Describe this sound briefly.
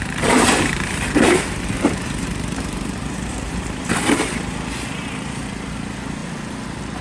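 Snow shovel scraping into and lifting snow in about eight separate strokes.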